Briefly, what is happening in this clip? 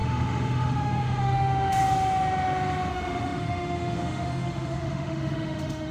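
Fire truck sirens wailing as the trucks drive off.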